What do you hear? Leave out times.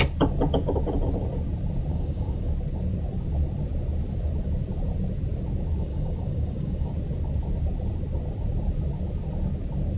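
Steady low room hum.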